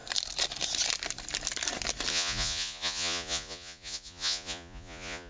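Foil wrapper of a Pokémon Furious Fists booster pack crinkling and tearing as it is opened by hand, a dense crackle that thins out about four seconds in.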